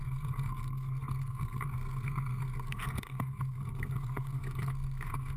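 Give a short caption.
Mountain bike rolling fast over a gravel singletrack, heard from a camera mounted on the front of the bike: a steady rumble of tyre and wind noise.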